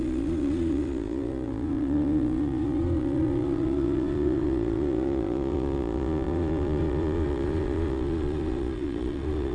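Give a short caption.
CFMOTO 450SR's 450cc parallel-twin engine running at road speed.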